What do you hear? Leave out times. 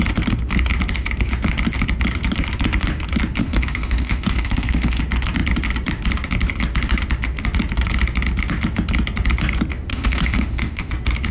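Fast, continuous typing on a gasket-mounted Xinmeng X87 mechanical keyboard with Outemu Brown tactile switches on a polycarbonate plate.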